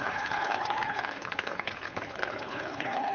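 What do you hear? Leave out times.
Ballplayers' shouted calls and chatter across the field: short rising and falling yells.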